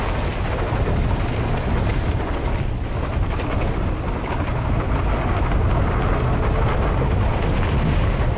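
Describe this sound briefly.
Mountain bike ridden along a dirt trail, heard from a camera on the bike or rider: a steady loud rumble of wind buffeting the microphone and tyres running over dirt, heaviest in the low end.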